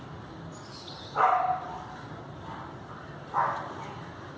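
A dog barks twice: two short, sharp barks, the first about one and a half seconds in and the second about two seconds later.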